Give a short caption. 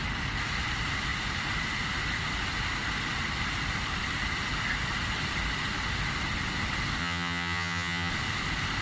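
Small stream bubbling and running steadily over rocks, with a steady high-pitched hum on top.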